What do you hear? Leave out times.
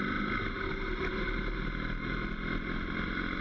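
Motorcycle engine and wind rush heard from a camera mounted on the bike.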